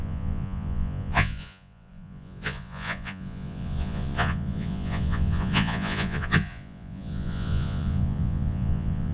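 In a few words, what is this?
air rifle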